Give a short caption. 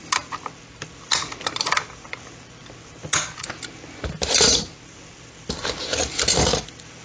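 Scattered sharp metal clicks and clatter of needle-nose pliers and small parts during hand work at a chainsaw's clutch drum hub.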